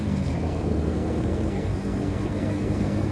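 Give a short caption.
A 70cc single-cylinder motorcycle engine running under way, its pitch stepping and gliding up and down with the throttle.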